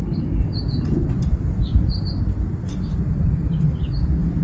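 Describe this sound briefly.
Engine fitted with a four-barrel carburettor running with a low, uneven rumble; the owner goes on to say it doesn't sound good and suspects the spark plug wiring.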